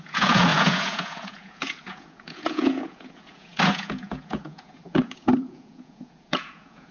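Plastic sap pail and its lid being handled: a noisy rush lasting about a second near the start, then a string of sharp knocks and cracks.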